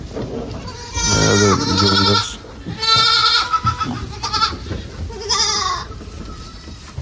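Goat kids bleating, about five separate calls, the loudest in the first half.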